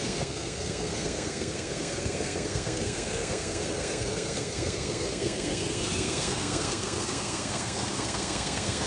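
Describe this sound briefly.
Steady rushing of a shallow stream's running water.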